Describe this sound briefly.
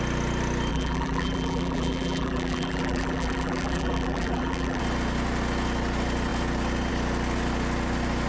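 OREC Weedman SJ800 riding paddy weeder running steadily, its engine a constant drone.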